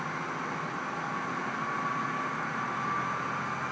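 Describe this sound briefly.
Amagi Railway diesel railcar heard from inside the car.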